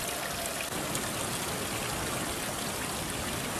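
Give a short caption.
Steady rush of running water, even and unbroken.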